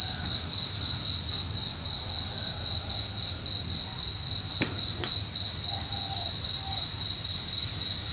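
An insect chirping steadily, a high-pitched call pulsing evenly several times a second, with two faint clicks a little past halfway.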